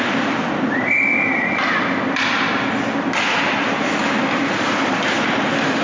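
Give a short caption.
Ice rink ambience during youth hockey play.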